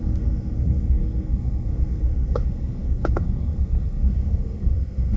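Three short clicks of the truck's steering-wheel control buttons being pressed to confirm the oil-life reset, one about two and a half seconds in and two close together a little later, over a steady low hum in the cab.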